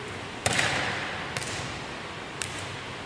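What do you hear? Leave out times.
A volleyball being struck and bouncing on a hardwood gym floor.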